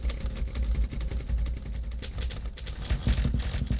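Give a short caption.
Manual typewriter clattering.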